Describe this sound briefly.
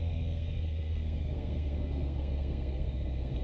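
Yamaha MT-09 motorcycle engine running under way. It holds steady revs for long stretches and rises in pitch several times as it accelerates.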